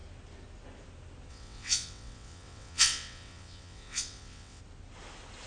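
Three short, sharp clicks about a second apart over a low, steady hum.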